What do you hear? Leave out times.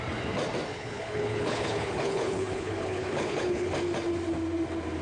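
Electric commuter train passing over a level crossing: wheels clacking over the rail joints, with a motor whine slowly falling in pitch and a low rumble. The crossing's warning bell keeps ringing.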